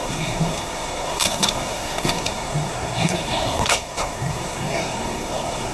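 A few sharp clicks and taps of small craft tools and supplies being handled on a tabletop, the loudest about three and a half seconds in.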